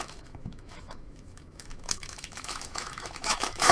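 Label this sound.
card pack wrapper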